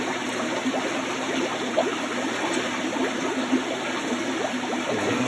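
Steady rush and trickle of running water, with a few small splashes as wet fish are handled in a net.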